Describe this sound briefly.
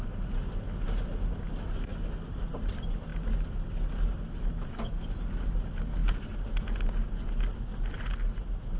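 Ford E150 van running on a rough dirt road: a steady low engine and road rumble, with occasional clicks and rattles.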